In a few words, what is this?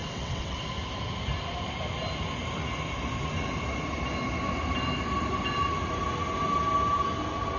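electric train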